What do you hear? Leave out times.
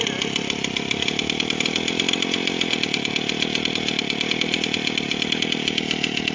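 Small 50cc engine on a motorised bicycle running with an even pulsing beat.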